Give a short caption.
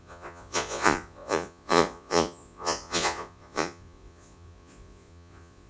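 Sharp clicks and taps of small parts and hand tools being handled.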